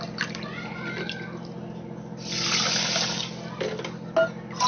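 Water poured from a plastic bottle into a steel measuring cup, with a louder rush of pouring about two and a half seconds in and a few light knocks of the cup near the end, over a steady low hum.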